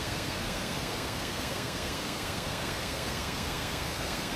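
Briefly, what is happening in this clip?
Steady rush of a waterfall's flowing water, an even roar with no change in level.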